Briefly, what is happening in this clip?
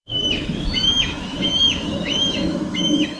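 A bird calling over and over.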